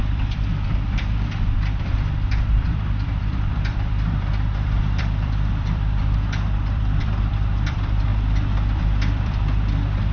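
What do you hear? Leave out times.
Diesel tractor engine running steadily while pulling a small square hay baler.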